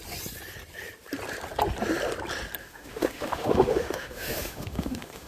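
Wooden single-blade paddle strokes dipping and splashing in lake water beside an outrigger canoe, with water washing along the hull between strokes.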